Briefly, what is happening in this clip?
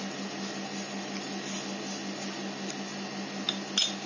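A steady low hum, with a handful of sharp clicks scattered through it as small hard objects (a steel test disc, the gauge's probe, a plastic foil) are set down or tapped on a glass tabletop.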